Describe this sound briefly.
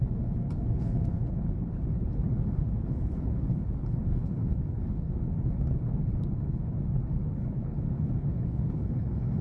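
Airliner cabin noise on the landing approach, heard from a window seat: a steady, even rumble of engines and airflow.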